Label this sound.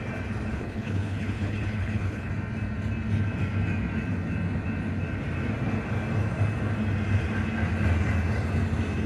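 freight train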